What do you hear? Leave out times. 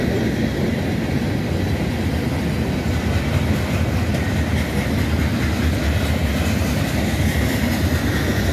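Freight train's covered hoppers and boxcars rolling past steadily, steel wheels running on the rails.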